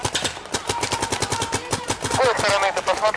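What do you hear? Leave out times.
Paintball markers firing: a few scattered shots.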